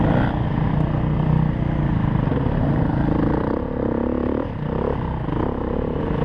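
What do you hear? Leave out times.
2015 Beta RR350 enduro motorcycle's single-cylinder four-stroke engine running under way, its pitch rising and falling with the throttle.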